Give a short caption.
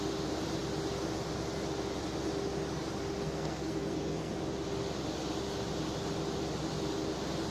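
Steady drone of a ship's engines with a constant low hum, over an even rushing noise from the churning propeller wake.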